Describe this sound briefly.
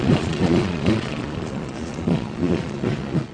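Freight train of boxcars and covered hoppers rolling past.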